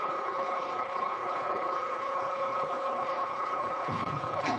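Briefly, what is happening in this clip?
Electric hoist motor running with a steady whine while it lowers a car body shell on straps.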